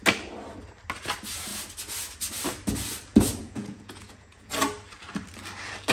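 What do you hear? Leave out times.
Hands rustling paper backing and rubbing a vinyl decal down onto a lawn tractor's plastic body panel, with many small clicks and scrapes.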